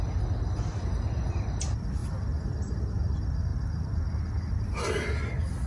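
A man's tired sigh, about five seconds in, over a steady low rumble.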